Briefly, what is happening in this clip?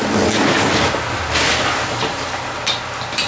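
Hunting backpack being handled as its straps are cinched and buckled: fabric and webbing rustling, a few light clicks.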